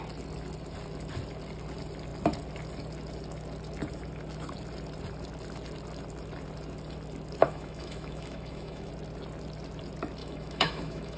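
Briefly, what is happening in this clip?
Chop suey vegetables simmering in sauce in a pan: a steady low bubbling, with a few short sharp clicks now and then.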